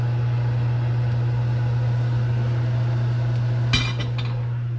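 A steady low hum from the stove area, with a brief clatter of metal cookware on the range about four seconds in.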